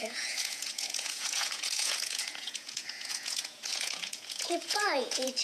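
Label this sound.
plastic packet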